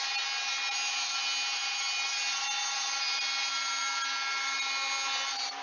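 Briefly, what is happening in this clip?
Kity table saw ripping thin larch strips for sled runners: the saw runs with a steady whine of several tones.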